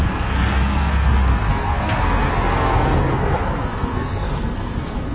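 A car driving past on the street: engine and tyre noise that swells about two to three seconds in and then fades away.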